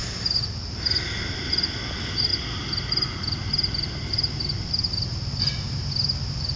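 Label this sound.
cricket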